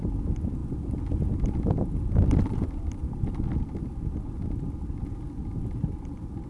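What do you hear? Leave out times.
Wind buffeting the microphone of a camera riding along on a moving bicycle: a steady low rumble, with scattered knocks and rattles from the ride.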